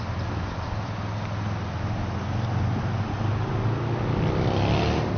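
Road traffic: a motor vehicle's engine hum with a steady rushing noise over it. About three and a half seconds in, an engine note rises in pitch as a vehicle accelerates or passes.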